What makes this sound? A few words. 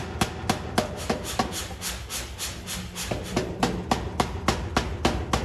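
power hammer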